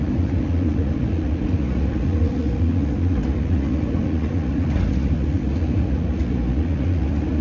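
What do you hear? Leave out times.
CAT 320D excavator's six-cylinder diesel engine running steadily, heard from inside the cab with a deep, even hum, while the hydraulic arm works the bucket to level gravel fill.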